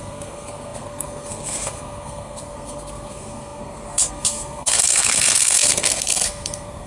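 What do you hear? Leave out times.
Light handling sounds of a sandwich being put together on a plate.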